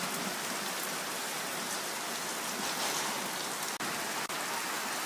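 Heavy rain pouring steadily onto a waterlogged street, mixed with small hail, with scattered faint ticks of striking drops or pellets. The sound cuts out for an instant about three and a half seconds in.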